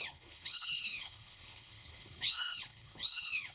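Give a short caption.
Two-week-old kitten crying loudly during a flea bath.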